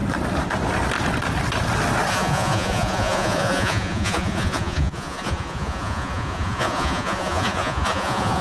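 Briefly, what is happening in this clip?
Skateboard wheels rolling over stone paving, broken by a series of sharp wooden clacks as the board is popped and lands, a dozen or more times through the stretch.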